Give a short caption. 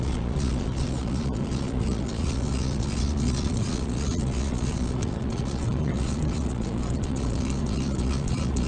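Wooden stir stick scraping and swishing around the inside of a paper cup, mixing two-part Dragon Skin 30 silicone rubber, over a steady low hum.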